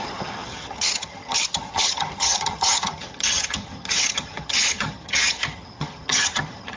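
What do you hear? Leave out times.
Ratchet wrench fastening the power plant frame to an RX-7 FD3S rear differential. Scattered metallic knocks come first as the parts are fitted.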